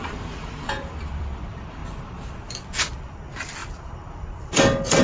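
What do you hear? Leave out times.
Hammer striking a steel socket extension to drive out the lower strut bolt on a Honda Civic's front suspension.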